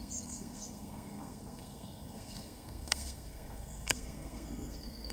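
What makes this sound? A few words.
birds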